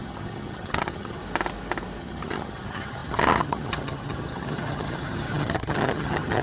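Steady car rumble heard inside the cabin, with scattered small clicks and rustles and one short, louder rustle a little before halfway. A low steady hum grows stronger from about two-thirds in.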